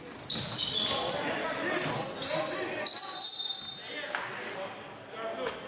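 Basketball game play on a hardwood court: sneakers squeaking in short high streaks, a ball bouncing and players' voices, echoing in a large gym.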